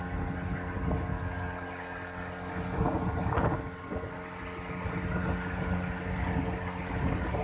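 Motorboat engine running steadily with a constant hum, over water rushing and splashing along the hull; the rush swells for a moment about three seconds in.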